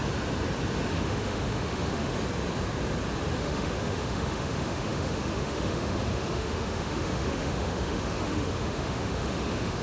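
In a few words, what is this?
rushing water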